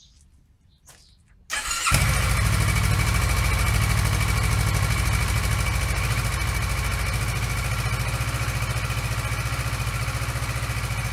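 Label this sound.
motorcycle engine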